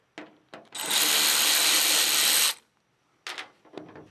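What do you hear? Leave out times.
Cordless power driver backing the screws out of an old cab roof marker light.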